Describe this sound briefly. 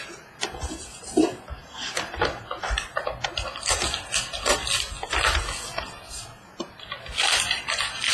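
Foil-wrapped trading card packs and their cardboard boxes being handled: irregular crinkling and crackling of the foil, with small taps and clicks as packs are pulled out and set down on a table, coming in bunches with short pauses.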